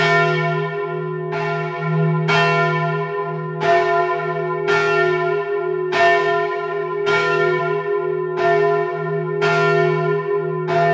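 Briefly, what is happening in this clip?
Swinging church bells of Utrecht's Dom Tower starting to ring, heard close up from inside the bell chamber.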